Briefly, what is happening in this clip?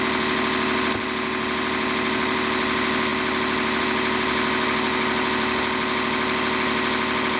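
An engine idling steadily, a constant hum that holds one pitch throughout.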